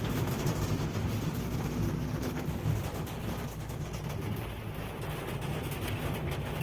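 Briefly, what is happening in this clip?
Car driving on wet, slushy hail-covered road, heard from inside the cabin: steady engine and tyre noise with tyres swishing through water and slush, and rain on the windscreen.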